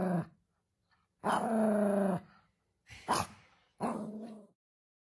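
Yorkshire terrier letting out four drawn-out, grumbling barks, each sliding slightly down in pitch, the second the longest and a short sharp one near the middle. This is the dog scolding her owners: demanding barks to be taken out.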